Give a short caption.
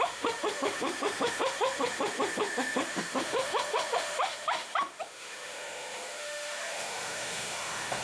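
Mini clipper with a #40 blade running steadily while shaving a dog's paw pads.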